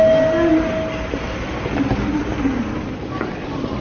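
A train running, with a steady high tone over about the first second.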